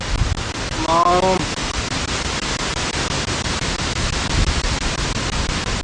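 Wind buffeting the microphone: a steady, gusting rumble and hiss. A man makes a short voiced sound about a second in.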